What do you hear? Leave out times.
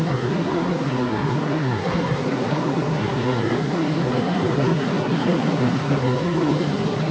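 BMW M3 E92's 4.0-litre V8 heard from inside the cabin at very high speed near its top speed: a steady loud engine note mixed with wind and road noise.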